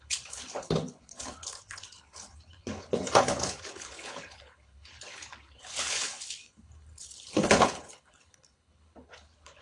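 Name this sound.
water splashing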